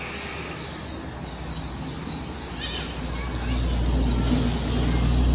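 A motor vehicle's engine: a low rumble that grows much louder from about three seconds in, as if passing close by.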